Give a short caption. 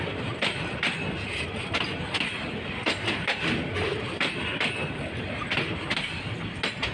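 Loaded container flat wagons of a freight train rolling past: a steady rumble of wheels on rail, broken by frequent sharp, irregular clicks and clanks as the wheels clatter over the track.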